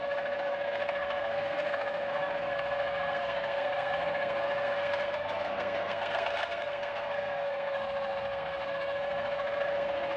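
Panda Scale electric noodle machine running with a steady hum, its motor turning the dough-sheeting rollers at setting 1 while noodle dough is fed through for the first pass.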